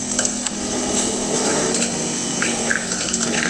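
Kitchen handling sounds as an egg is cracked and emptied into a plastic bowl, with a few light clicks over a steady hiss and low hum.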